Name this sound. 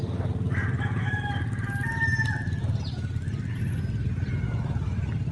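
rooster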